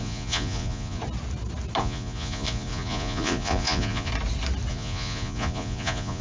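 Scattered small clicks and ticks of wires being handled and pushed into a push-in wire connector at a metal junction box, with a close cluster of sharper clicks about three seconds in.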